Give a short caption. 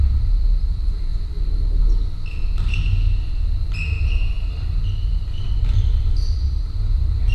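Basketball pickup game in a large sports hall: a ball bouncing on the wooden floor, short high sneaker squeaks, and players' voices, over a steady low rumble.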